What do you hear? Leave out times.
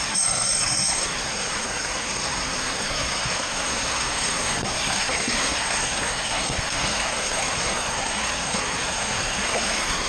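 Shallow creek water rushing steadily over a rocky riffle, with a few short sharp knocks.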